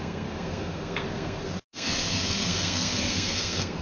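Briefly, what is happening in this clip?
Snail and black lentil curry bubbling in a steel kadai, with a few clinks of a metal ladle against the pan, over a steady low hum.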